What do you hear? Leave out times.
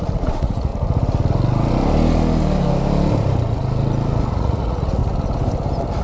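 TVS Apache RTR 200 4V's single-cylinder engine running as the bike is ridden over a rough dirt track. The revs rise and fall several times as the throttle is opened and eased.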